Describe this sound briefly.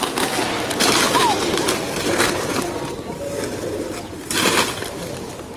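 Dry leaf litter rustling in short bursts as a baby monkey moves over it, with a few faint chirps.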